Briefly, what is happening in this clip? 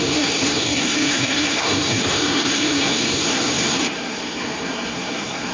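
CNC lathe running with a steady motor whine while the turning tool cuts a small metal handle knob.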